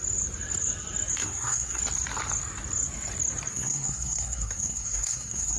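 Insects trilling: a steady, finely pulsing high-pitched drone, over a faint low rumble. A single sharp click sounds about five seconds in.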